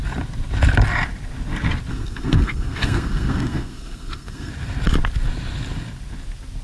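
Plastic kayak and gear being handled, with wind and water noise and three sharp knocks, the loudest about four and a half seconds in, as a plastic bottle is picked up and its screw cap twisted off.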